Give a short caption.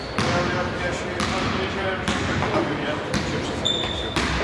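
Indoor basketball game: the ball bouncing on the wooden gym floor, sneakers squeaking in short high squeals, and players shouting, all echoing in the large hall.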